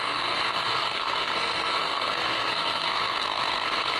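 Steady static hiss from a President Lincoln CB transceiver receiving on upper sideband: the empty channel between transmissions, with no signal coming in.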